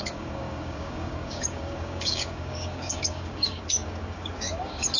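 Lovebirds chirping: a scatter of short, sharp, high chirps, a few at first and coming faster in the second half, over a steady low hum.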